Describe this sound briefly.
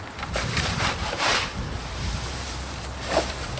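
Shovel scraping and dumping wet yard debris into a plastic trash can.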